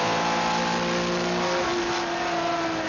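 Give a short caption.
Porsche 911 ST racing engine, a 2.5-litre air-cooled flat-six, running hard under race load.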